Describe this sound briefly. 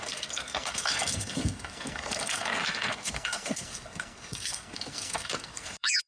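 Scattered clinks, knocks and rattles of scuba gear being handled and assembled on concrete: tanks, regulators, hoses and BCD hardware being set down and fitted.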